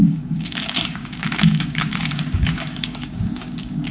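Small plastic blind-bag packet crinkling and crackling as a child's fingers pull and twist at it, trying to tear it open by hand; a packet she calls really hard to open.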